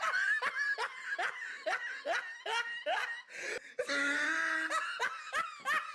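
A person laughing hard in quick repeated rising bursts, about three a second, breaking into a longer held laugh past the midpoint.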